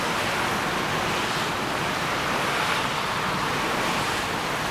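Steady road-traffic noise with the low engine rumble of a DAF XF106.510 truck with open exhaust pipe, pulling slowly away at low speed. The sound holds even throughout, with no revving or sudden events.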